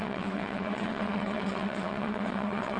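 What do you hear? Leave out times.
Street traffic ambience heard while walking on a pavement.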